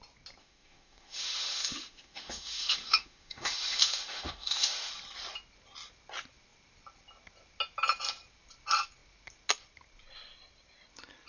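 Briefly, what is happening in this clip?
Metal parts of an old four-jaw lathe chuck being handled: scattered clinks and knocks as the steel jaws are set into the chuck body.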